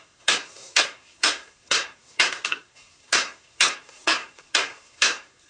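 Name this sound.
hammer on anvil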